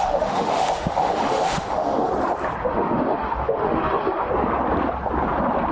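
Steady rushing noise of rain falling onto standing floodwater.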